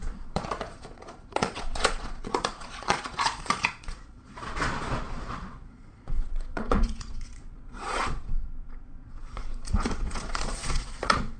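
Hands handling trading-card packaging: plastic wrappers crinkling and rustling in repeated bursts, with tearing and a few light knocks.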